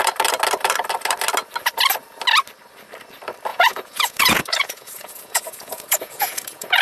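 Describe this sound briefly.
Handling and fitting braided steel-covered 8AN oil lines and their AN fittings: a run of sharp metallic clicks and scrapes.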